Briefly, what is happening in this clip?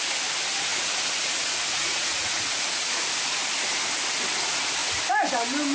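Waterfall's steady rushing hiss as water falls and splashes onto rock.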